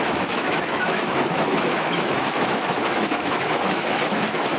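Hailstorm: hailstones falling hard, a dense, steady patter of countless small impacts with no let-up.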